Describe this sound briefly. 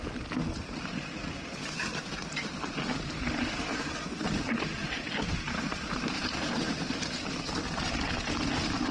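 Mountain bike rolling down a steep singletrack, its tyres crunching over stones and dirt, with frequent sharp knocks and clatter as the bike rattles over bumps.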